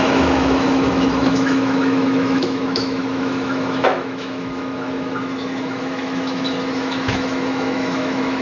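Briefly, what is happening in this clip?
Grizzly G0602 CNC lathe.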